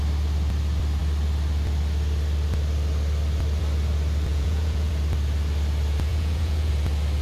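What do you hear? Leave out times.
Glastar light aircraft's piston engine and propeller running steadily in flight, heard from inside the cabin as a loud, unbroken drone with a strong low hum.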